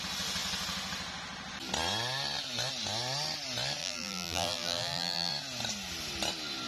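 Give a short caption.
Jonsered chainsaw running at idle.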